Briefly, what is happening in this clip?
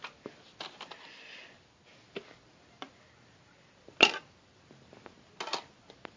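Scattered clicks, knocks and rustling from a CD and a portable CD player boombox being handled.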